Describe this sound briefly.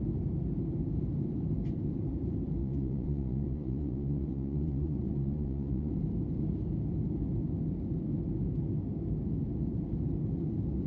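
Steady low rumble of an airliner cabin in flight: engine and airflow noise heard from inside the cabin, unchanging throughout.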